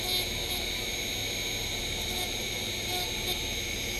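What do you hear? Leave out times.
Small handheld rotary tool running with a steady high whine.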